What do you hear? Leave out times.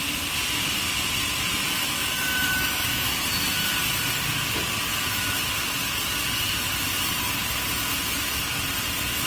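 Steady, unbroken machine noise of a power saw running, with no starts, stops or changes in pitch.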